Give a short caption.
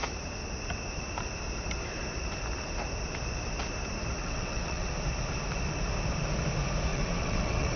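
Insects chirring steadily at two high pitches.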